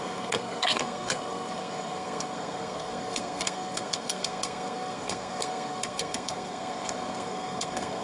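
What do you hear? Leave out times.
Kitchen knife cutting through cabbage: faint, irregular crisp crunches and clicks, sometimes several in quick succession, over a steady low background hum.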